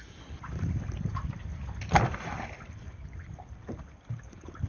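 Low, uneven rumble of wind and water noise around an open wooden fishing boat, with one sharp knock about two seconds in.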